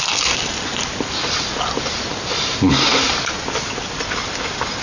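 Biting into a crispy-coated fried chicken leg: a crackly crunch of the coating in the first half-second, then quieter chewing with a few small clicks. A brief low hum from the eater about three seconds in.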